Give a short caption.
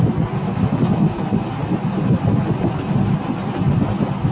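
A vehicle driving along a concrete road: a steady low rumble with a dense, rapid rattle throughout.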